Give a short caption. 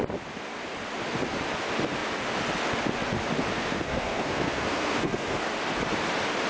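Heavy tropical downpour hissing steadily on lagoon water, with strong wind gusting across the microphone.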